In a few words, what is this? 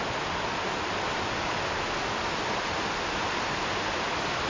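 river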